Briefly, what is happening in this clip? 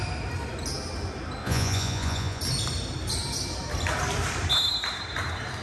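Indoor basketball game on a hardwood court: the ball bouncing on the floor, sneakers squeaking in short sharp bursts, and players' voices, all echoing in the big gym hall.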